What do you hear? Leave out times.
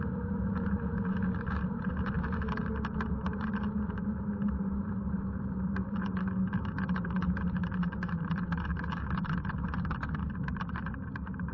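Wind and road noise on a handcycle-mounted action camera while riding on tarmac: loud, steady noise with frequent small clicks and rattles from the handcycle.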